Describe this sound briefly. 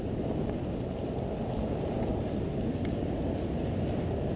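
BMW E46 330d Touring driving over snow, heard from a camera mounted on the outside of the car: a steady, loud low rumble of wind and tyre noise with no distinct engine note standing out.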